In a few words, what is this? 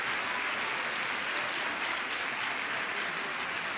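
audience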